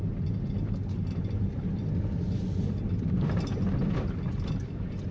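Steady low rumble of engine and tyres heard inside a moving car's cabin, with one brief knock about three seconds in.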